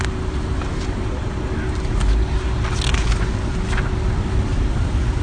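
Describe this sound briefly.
Steady street traffic rumble, with a few brief rustles of paper pages being handled.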